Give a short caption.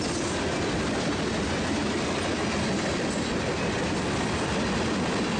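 Railroad cars rolling past, their wheels clattering over the rail joints in a loud, steady rumble.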